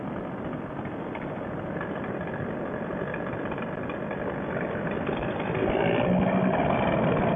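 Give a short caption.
Fresh Breeze Monster two-stroke paramotor engine and propeller running steadily in flight. It grows louder.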